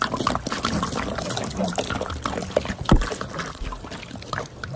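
Water pouring and trickling, with many small splashes and drips, and one sharp knock about three seconds in.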